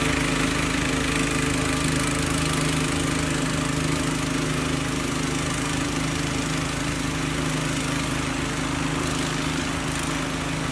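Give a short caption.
Gas snowblower engine running at a steady speed while clearing snow, its sound growing steadily fainter as the machine moves away.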